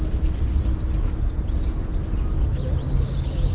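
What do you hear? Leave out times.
Small birds chirping in many short, quick calls, repeated throughout, over a steady low city hum.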